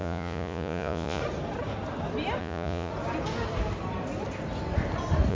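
Busy city street ambience: indistinct voices of passers-by over a steady traffic hum, with a few short animal calls and some low bumps near the end.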